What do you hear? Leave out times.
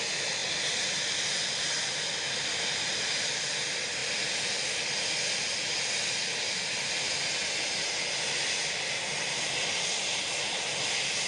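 Eurofighter Typhoon's twin EJ200 turbofan engines running at ground idle: a steady, loud jet rush with a high whine on top.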